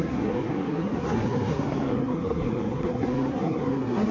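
Rooftop air-conditioning unit running: a steady mechanical drone with a constant hum.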